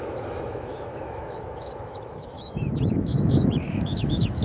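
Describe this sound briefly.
Airbus A330-200 with Rolls-Royce Trent 700 turbofans passing low overhead on final approach.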